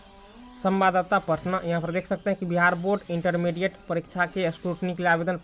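Speech only: a man talking in Hindi, starting after a pause of about a second.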